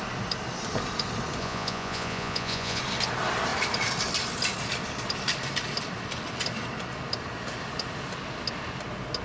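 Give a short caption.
Car running in slow city traffic, heard from inside the cabin.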